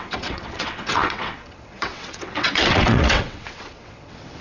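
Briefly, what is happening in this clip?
A door being unlocked and opened: a run of short rattles and clicks.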